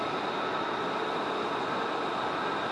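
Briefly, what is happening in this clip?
Fighter jet engines running steadily on the ramp: an even rush of noise with a steady high whine over it.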